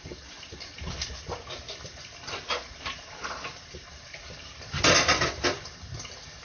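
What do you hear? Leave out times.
Kitchen clatter.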